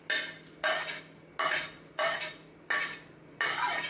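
Six sharp clinks, each with a short ring, a little under a second apart: fried onions being knocked out of a glass bowl into a steel mixer-grinder jar, the utensils striking its rim.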